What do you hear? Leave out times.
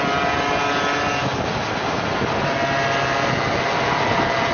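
Several moped engines running together in a group ride, their pitches rising and falling independently as the riders speed up and slow down.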